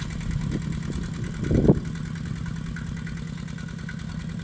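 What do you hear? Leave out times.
Single-cylinder diesel engine of a two-wheel walking tractor running steadily under load as it pulls a plough through dry soil. A few short thumps stand out.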